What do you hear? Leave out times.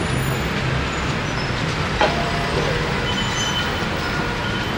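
City street traffic.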